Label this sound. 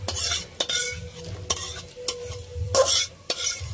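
spatula scraping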